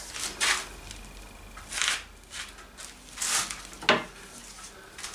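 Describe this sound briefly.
A string of short rustles and wet dabbing sounds as a thin white oak strip is handled and wetted by hand before it is bent on a hot bending iron.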